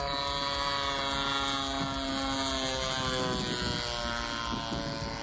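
A radio-controlled plane's 50cc gasoline engine and propeller running at flying speed overhead. Its note rises a little at first, is loudest about one to two seconds in, then sinks slightly as the plane passes.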